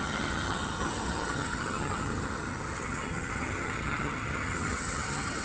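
Steady outdoor background din: a low rumble with a hiss above it, and faint voices mixed in.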